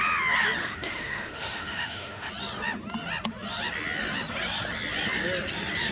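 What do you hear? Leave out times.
Many waterbirds calling at once: short, harsh, honking calls that overlap continuously, with a few sharp clicks among them.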